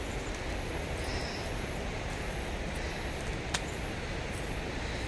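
Steady rushing of a river, with a single sharp click about three seconds in.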